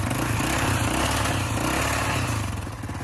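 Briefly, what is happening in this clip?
Yamaha ATV engine revving hard while its tyres spin in soft mud, the machine stuck and unable to climb the bank.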